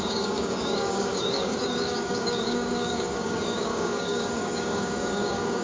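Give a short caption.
A colony of honeybees buzzing at the hive entrance, a steady hum of many wingbeats from bees stirred up after their hive was jostled.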